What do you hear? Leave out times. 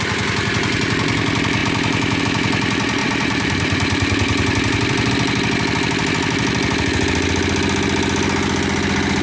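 Single-cylinder diesel engine powering a winch, running loud and steady with a knocking beat.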